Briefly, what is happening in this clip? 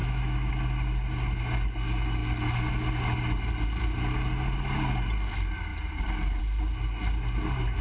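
ATV engine running as the quad rides a rough, muddy trail, its pitch rising and falling with the throttle.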